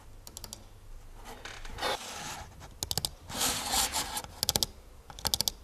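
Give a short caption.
Keys and clicks on a computer keyboard at irregular intervals, some in quick runs, with a few short scraping sounds in between.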